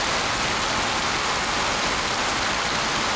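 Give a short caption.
Plastic zip bag rustling as dried tea is poured into a glass jar.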